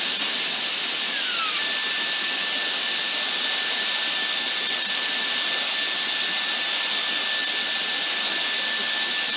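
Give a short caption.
Homemade CNC router's spindle running at high speed with a small end mill cutting into a wooden block: a steady high whine over a hiss.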